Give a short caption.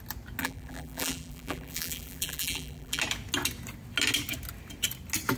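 Scattered clicks and light metallic clinks of a screwdriver and hands working the hose clamps and hose fittings on a marine diesel's aftercooler.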